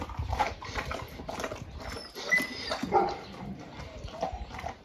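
Large mastiff-type dog chewing a whole raw duck: irregular wet crunching, tearing and jaw smacks. It chews slowly, working at a carcass too tough and whole to break down quickly.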